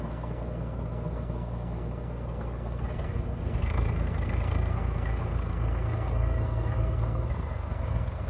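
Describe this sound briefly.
Diesel tractor engines running, with their pitch and level rising and falling as a tractor pulls a trolley loaded with murum away and another tractor moves in. A few short metallic clanks sound over the engines.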